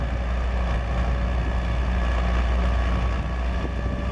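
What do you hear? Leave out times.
David Brown 990 Selectamatic tractor engine running steadily under load while pulling a mounted plough through the soil, its low drone swelling a little as the tractor comes closer.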